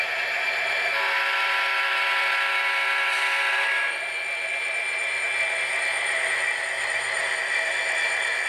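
Model diesel locomotive sound from the Tsunami 2 sound decoder in a Kato SD40-2, played through its small onboard speaker. The simulated diesel engine runs steadily, and a multi-note horn blast starts about a second in, holds for about three seconds and cuts off.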